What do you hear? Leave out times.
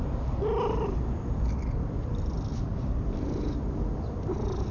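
Orange-and-white cat purring steadily while being stroked.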